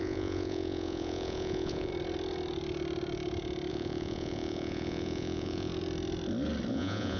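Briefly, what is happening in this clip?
Kawasaki dirt bike engine idling steadily.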